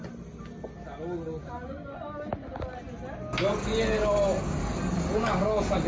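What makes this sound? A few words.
voices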